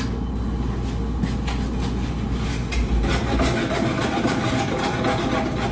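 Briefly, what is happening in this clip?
Kitchen knife cutting slits into raw calzone dough, with faint light taps of the blade on a wooden cutting board, over a steady low hum.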